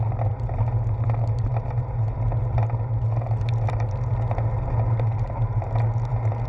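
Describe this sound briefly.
Steady riding noise of a bicycle on wet pavement, picked up by a handlebar-mounted GoPro Hero 4: a deep, even rumble with many small ticks and rattles from bumps in the path.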